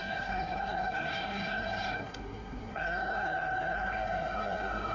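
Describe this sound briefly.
Vande Bharat Express train horn: one long blast.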